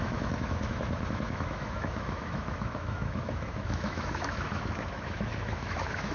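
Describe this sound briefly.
Restored Albin 021 marine engine running steadily under way in a small clinker launch, on test after installation, with wind on the microphone.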